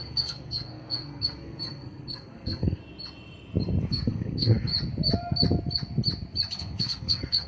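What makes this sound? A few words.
bird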